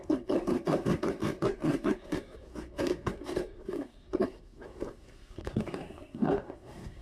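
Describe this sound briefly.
Knife cutting through the glued surround and cone of a Sundown ZV5 15-inch subwoofer, and the old cone and spider being torn out of the basket: a quick run of short rasping, tearing strokes.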